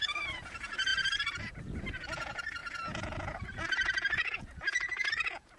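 Australasian gannets in a nesting colony calling: a run of harsh, pulsed calls, one after another and overlapping, each under a second long.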